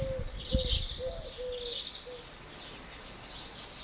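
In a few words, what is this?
bird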